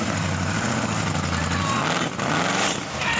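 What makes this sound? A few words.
car engine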